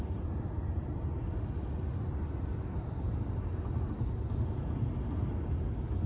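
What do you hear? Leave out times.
Steady low rumble of road and engine noise, heard from inside the cabin of a moving car.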